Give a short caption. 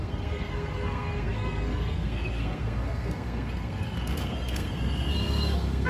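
City street traffic rumbling steadily, with vehicle horns honking again and again, several long steady honks overlapping.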